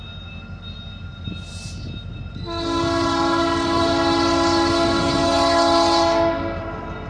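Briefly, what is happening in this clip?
Illinois Central EMD SD70 diesel locomotive sounding its multi-chime air horn as it approaches.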